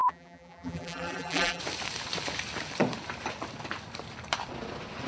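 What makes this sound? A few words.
hail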